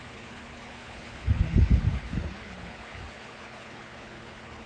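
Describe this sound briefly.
Electric fans running with a steady hum and hiss of moving air.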